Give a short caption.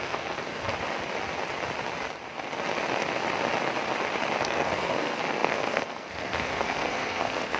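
Heavy rain falling steadily, an even hiss of drops on the ground and roofs.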